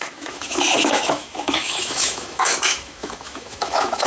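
Heavy power tools, among them red Hilti chipping and demolition hammers, knocking and clattering against each other in irregular clanks as they are shifted and lifted from a pile.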